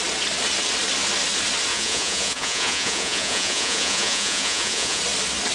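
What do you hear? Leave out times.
Chicken, cashews, onion and peppers sizzling steadily in hot oil in a frying pan during a stir-fry.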